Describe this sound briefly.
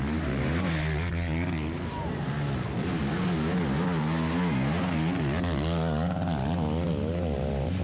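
Race ATV engines revving hard at close range, the pitch swinging up and down again and again as the quads are throttled on and off.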